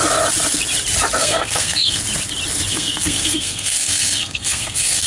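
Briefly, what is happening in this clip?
Chickens clucking.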